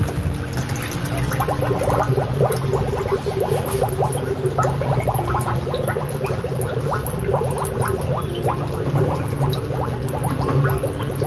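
Water sloshing and bubbling as a closed PVC roll-top dry bag is held under water, with air gurgling out of it in many small irregular pops. The escaping air marks where water can get into the bag when it is submerged.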